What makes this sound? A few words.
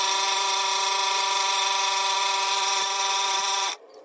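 scroll saw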